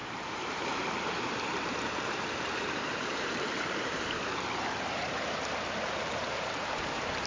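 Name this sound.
stream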